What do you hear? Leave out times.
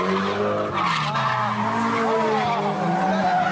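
Two drift cars sliding through corners together, their engines revving up and down again and again with tyres skidding and squealing.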